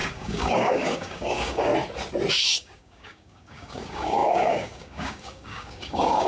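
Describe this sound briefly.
Labradors growling in short repeated bursts as they wrestle in over-excited play-fighting that is turning into a small scuffle.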